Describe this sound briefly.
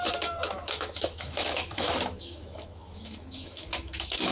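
Clear plastic blister tray and cardboard box of an action figure being handled: a run of crinkling, crackling plastic clicks.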